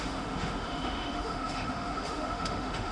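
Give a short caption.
Steady roar and sizzle of a gas burner under a large iron wok of deep-frying oil, with several sharp metallic clicks as a wire spider strainer stirs the fries and lifts them out of the wok.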